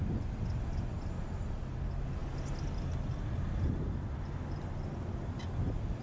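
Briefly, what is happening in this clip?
Steady wind buffeting on the microphone with low road rumble while riding an electric bicycle in traffic.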